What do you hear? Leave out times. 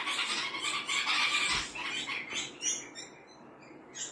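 Small birds calling, an adult songbird and its fledgling.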